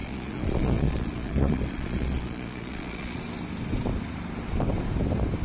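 Wind buffeting the phone's microphone: a loud, low rumble that swells and dips in gusts.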